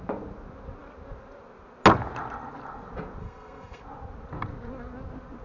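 Honeybee swarm buzzing, with one sharp, loud knock about one and a half seconds in and a few fainter clicks.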